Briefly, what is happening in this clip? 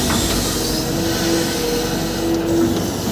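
Hitachi EX120-1 excavator heard from inside its cab, its diesel engine working steadily under load as the bucket digs and dumps mud. A few sharp clanks from the bucket and arm stand out over the engine.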